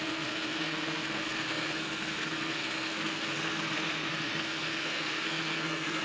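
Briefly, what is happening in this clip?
DCB high-performance powerboat running flat out at over 100 mph: a steady engine drone under a loud rush of wind and water.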